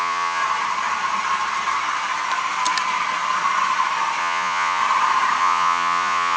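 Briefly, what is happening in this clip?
Steady whir of the small electric motors and running gear on a model railway layout, with Faller Car System lorries and a model train running.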